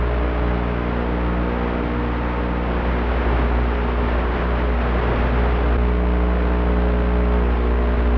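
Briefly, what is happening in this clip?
Electric motors and propellers of a 3D-printed model autogyro running steadily, heard from its on-board camera with heavy wind rush.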